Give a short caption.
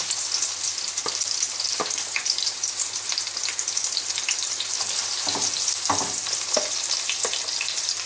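Batter-dipped slices of beefsteak fungus (liver mushroom) sizzling and crackling steadily in hot vegetable oil in a frying pan, with occasional sharp clicks throughout.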